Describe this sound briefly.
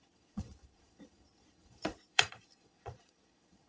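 Metal box grater shredding a block of butter into a pot of flour: short, irregular rasping strokes with quiet gaps between them.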